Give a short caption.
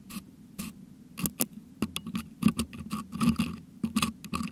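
Metal dental hook scraping and picking at the metal mesh grille of a Blue Yeti microphone, prying out crushed meringue: very close, irregular scratches and sharp clicks with a few brief pauses.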